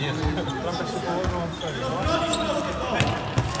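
A ball struck and bouncing several times during play, heard as short dull thuds spread through the few seconds, with players' voices in the background.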